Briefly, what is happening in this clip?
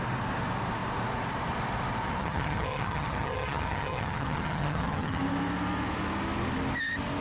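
Cars accelerating hard side by side at speed, engines pulling up through the revs under heavy wind and road noise.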